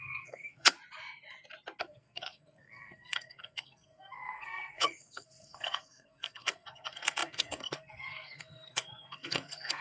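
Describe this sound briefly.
Chickens clucking and a rooster crowing, mixed with many sharp metallic clicks and clinks from hand tools working on the bolts of a truck's axle.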